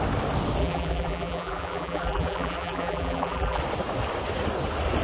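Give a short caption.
Steady rushing wind and road noise from a 4x4 driving along a wet, grassy dirt trail, with a low rumble from the vehicle underneath.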